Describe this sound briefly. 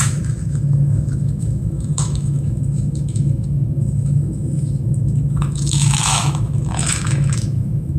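Nerds candy being eaten from its small cardboard box.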